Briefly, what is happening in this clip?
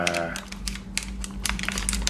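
Wet cat food pouch being crinkled and squeezed by hand, a long run of irregular sharp crackles as the food is pressed out into a bowl.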